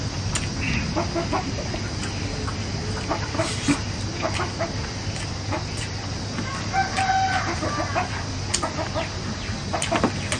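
Chickens clucking, with a rooster crowing once past the middle. Over this come the close sounds of someone eating fried fish and rice by hand: chewing and sharp lip smacks.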